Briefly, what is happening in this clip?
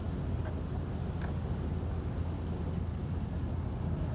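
Boat engines running steadily, with wind rumbling on the microphone.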